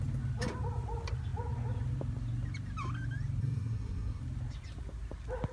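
Budgerigars chirping: a run of short repeated chirps near the start, one longer call in the middle that rises and falls, and another run of chirps near the end. A steady low hum lies underneath, with a few light knocks.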